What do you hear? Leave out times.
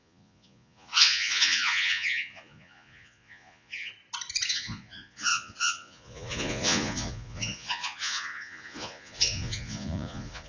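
A flock of budgerigars chirping and chattering in short, high calls and squawks, with a few louder rustling bursts in between.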